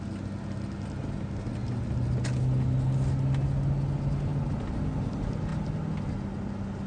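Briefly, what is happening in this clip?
Engine and road noise heard inside the cab of a 2002 Chevrolet Avalanche driving at about 30 mph: a steady low drone.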